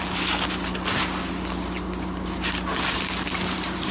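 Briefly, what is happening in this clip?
Paper napkin and foil sandwich wrapper crinkling and rustling in irregular spurts as they are handled and folded.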